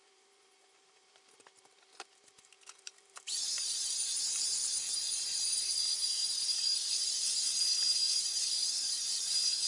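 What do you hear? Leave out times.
Rustling and clicking as pillows and bedding are handled and shaken out.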